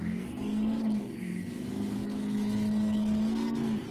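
Car engine revved hard twice, the second time held at high revs for a couple of seconds before dropping off near the end, as the car does a burnout.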